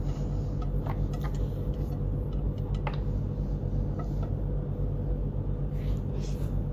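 Wooden chopsticks tapping and scraping against a pan and a ceramic plate as stir-fried squash shoots are pushed off and arranged: a scatter of small light clicks. A steady low hum runs underneath.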